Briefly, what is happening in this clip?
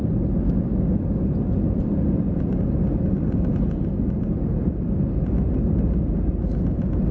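Cabin noise of an Airbus A320-214 moving on the ground: a steady, loud rumble of its CFM56 engines and the rolling aircraft.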